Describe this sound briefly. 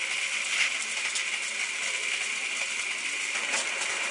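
Small electric blender with a grinding jar pulverising roasted whole spices (cumin, coriander, black pepper, cinnamon) into garam masala powder: a short pulse.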